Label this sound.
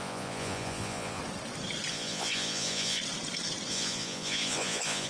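running water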